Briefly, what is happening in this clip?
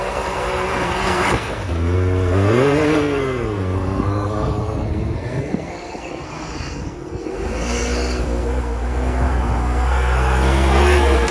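Side-by-side UTV engine revving hard in deep snow, its pitch climbing and falling in three long bursts.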